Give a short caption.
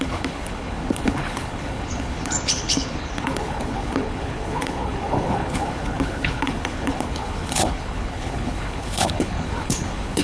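Knife chopping on a wooden board.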